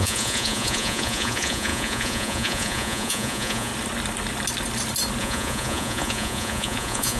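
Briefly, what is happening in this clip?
Grated taro and cassava cakes deep-frying in a large pot of hot oil: a steady bubbling sizzle with scattered pops and crackles.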